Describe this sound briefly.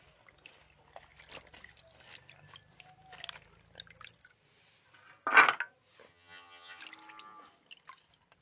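Hands sloshing cut drumstick (moringa) pod pieces in a pot of water, with small splashes and drips.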